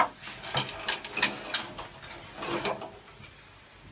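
Wooden rungs of a rope ladder knocking and rattling as a cat climbs it: a string of faint, irregular knocks that dies away in the last second.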